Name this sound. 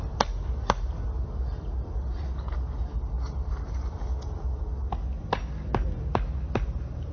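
knocking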